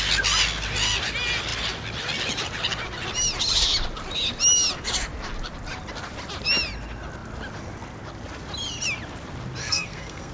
Rotterdam, Noordsingel - big birds eating breadcrumbs
seaguls, ducks and geese feasting on breadcrumbs, given by an old lady.
The Netherlands